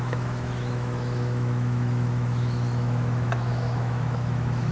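A steady low mechanical hum, with a couple of faint clicks from metal tools being handled on a wooden table.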